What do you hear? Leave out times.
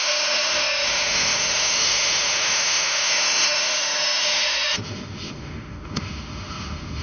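Steady harsh scraping hiss with a faint held tone from a clear plastic sheet being worked by hand, cut to replace the instrument cluster's broken glass.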